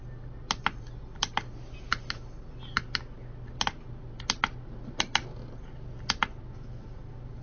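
Small tactile push buttons on a Flier ESC program box clicking as they are pressed and released. Each press gives a quick double click, about eight presses over some six seconds, over a low steady hum.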